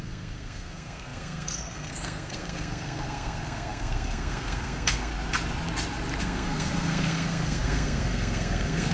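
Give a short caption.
Motor vehicles passing on a wet street: engine rumble builds and tyres hiss on the wet road surface.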